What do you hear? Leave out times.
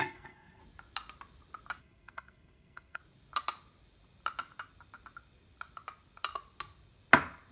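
Small porcelain espresso cup being handled: a run of light clinks and taps of china.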